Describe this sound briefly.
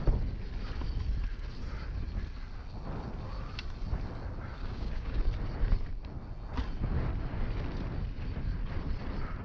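Yeti SB150 mountain bike riding fast down a dirt singletrack, heard from a camera on the rider. Wind rushes over the camera microphone along with a steady rumble of tyres on dirt. Frequent irregular knocks and rattles come from the bike jolting over bumps and roots.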